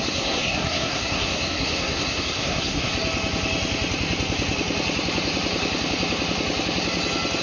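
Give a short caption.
Engine-driven sawmill saw running steadily as waru wood planks are fed through it: a continuous dense mechanical drone with a fast, even pulsing that holds the same level throughout.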